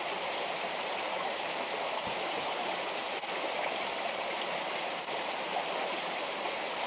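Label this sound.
creek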